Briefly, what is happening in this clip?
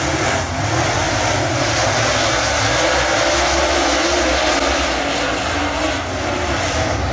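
A pack of dirt late model stock cars racing, their V8 engines running hard together in a loud, steady din, with individual engine notes rising and falling as the cars go through the turns and past.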